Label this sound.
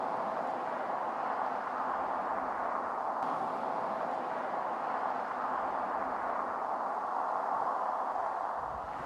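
ambient drone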